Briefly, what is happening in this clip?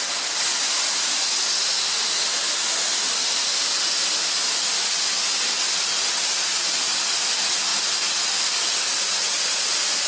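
Atlas Copco ZR300 oil-free air compressor running unloaded: a steady, high-pitched rushing hiss that does not change.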